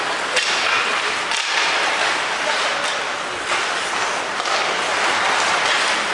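Ice hockey arena during play: a steady wash of crowd noise and skates scraping the ice, broken by several sharp knocks of sticks, puck or boards.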